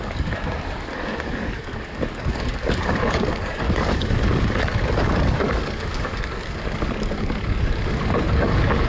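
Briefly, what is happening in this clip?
Wind rumbling on the camera microphone as a Specialized Turbo Levo electric mountain bike rides down a trail, with tyre noise and the bike rattling and knocking over rough ground.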